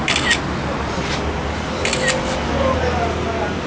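Camera shutter firing twice, about two seconds apart, each shot a quick double click, over a steady low rumble.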